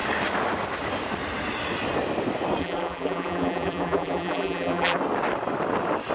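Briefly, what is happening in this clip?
Intermodal freight train of double-stacked containers and truck trailers on flatcars passing close at speed: a loud, steady rumble and rattle of wheels on rail.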